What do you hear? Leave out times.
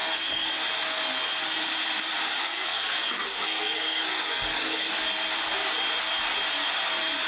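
Corded vacuum cleaner running steadily as it is pushed back and forth across a wood floor. Its motor holds a constant whine over the rush of air.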